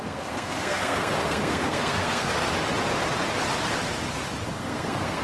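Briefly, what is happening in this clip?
Sea waves washing onto a shore.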